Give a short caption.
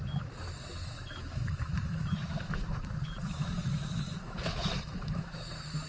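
Scuba diver breathing through a regulator underwater.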